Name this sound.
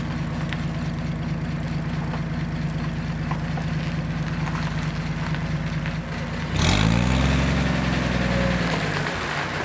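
car engine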